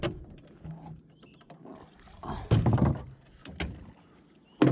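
Knocks and clunks of fishing gear being handled in an aluminium boat: several sharp knocks and a louder clatter in the middle.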